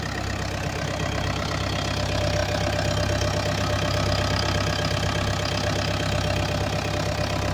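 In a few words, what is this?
diesel engine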